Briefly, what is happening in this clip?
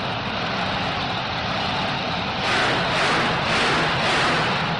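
Monster truck's supercharged V8 engine idling loudly and steadily.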